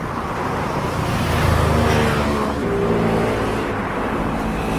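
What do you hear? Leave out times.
Motorcycles and scooters passing by one after another, their engines rising and falling in pitch as each one goes past. The sound changes abruptly a few times where separate passes are cut together.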